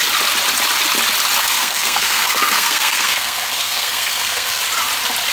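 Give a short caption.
Water from a small rock spring trickling and splashing steadily down a rock face.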